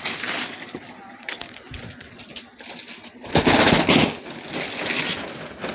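Plastic packaging crinkling and cotton suit fabric rustling as a folded piece is taken out and unfolded, with a louder burst of rustling about three and a half seconds in.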